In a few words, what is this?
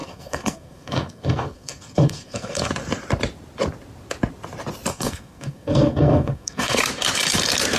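card pack wrapper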